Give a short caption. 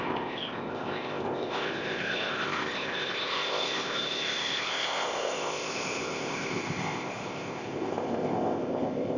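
Twin-engine jet airliner at takeoff power, lifting off and passing low overhead.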